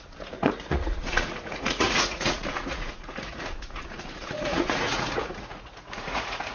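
Shiny gift-wrapping paper being torn off a cardboard box and crumpled by hand: irregular rustling and crackling with a few knocks and a thump about half a second in.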